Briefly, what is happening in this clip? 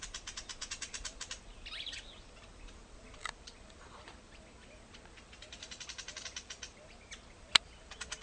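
Dubbed-in nature soundtrack of birds chirping.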